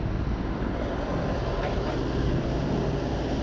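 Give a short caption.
Wind rushing over the microphone of a moving bike ride, a steady low rumble.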